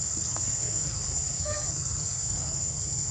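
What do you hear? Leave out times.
Steady high-pitched drone of insects.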